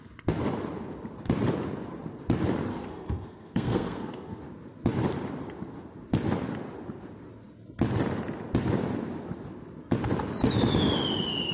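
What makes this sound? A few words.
fireworks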